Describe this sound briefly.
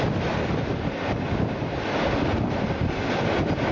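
ER9T electric train running at speed: a steady rumble of wheels on the track, with wind buffeting the microphone.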